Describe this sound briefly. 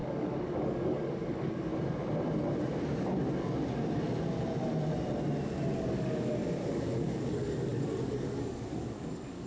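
Tokyo Metro 9000 series train pulling into an underground station and braking to a stop, rolling noise with the traction inverter's whine falling slowly in pitch as it slows.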